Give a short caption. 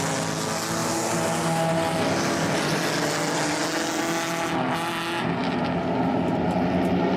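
A pack of pure stock race cars running hard around a paved oval, several engines at once with overlapping notes that rise and fall as they pass.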